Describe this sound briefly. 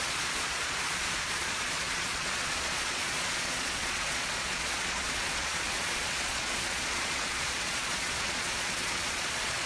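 Steady rushing of moving water in a koi pond, from the pond's filter and water circulation, with no change throughout.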